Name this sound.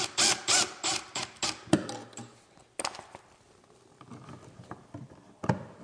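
cordless drill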